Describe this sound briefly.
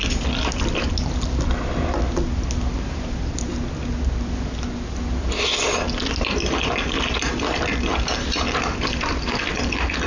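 Close-miked eating: wet chewing and mouth smacks on fried chicken and spicy stir-fried noodles, with a few louder slurps of noodles.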